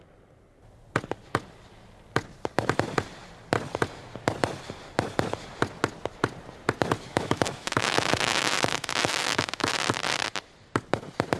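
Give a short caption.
Fireworks display: a steady barrage of sharp bangs, with several stretches where the shots come so fast they blur together.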